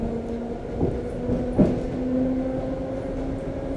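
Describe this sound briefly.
Electric commuter train heard inside the carriage, its traction motors whining in several tones that rise slowly as the train accelerates away from a platform, over the running noise of the car.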